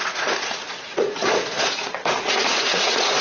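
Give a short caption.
Packaging rustling and crinkling as it is handled, in a run of irregular crinkles of different loudness.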